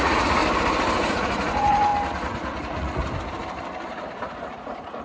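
13 hp petrol log saw running down after being switched off, its engine and 700 mm blade slowing and the noise fading away over several seconds, with a brief whine about one and a half seconds in.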